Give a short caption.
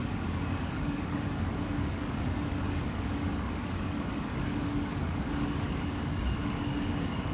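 Alstom R160A subway car running at speed through a tunnel, heard from inside the car: a steady rumble of wheels on rails with a constant hum. Faint high-pitched whines come and go throughout.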